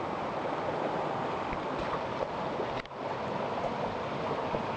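Steady rushing of the Whitewater River's flowing water, dipping briefly about three seconds in.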